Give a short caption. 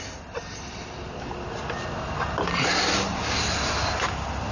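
A wrench undoing the nut on a Suzuki Eiger 400 ATV's primary (drive) clutch.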